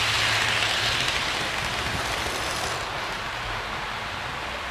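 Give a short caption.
HO-scale model electric train running along the track, a steady rushing rattle of wheels on rails with a faint low motor hum. It grows louder as the train comes close, eases off.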